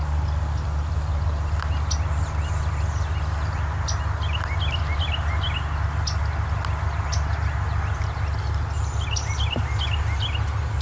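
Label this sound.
turkey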